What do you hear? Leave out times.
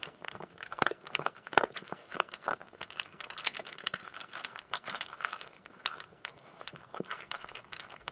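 A cat crunching and chewing dry kibble, with many small sharp crunches in quick, irregular succession.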